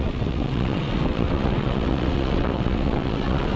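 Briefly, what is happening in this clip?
Steady drone of a moving vehicle with wind rumbling on the microphone.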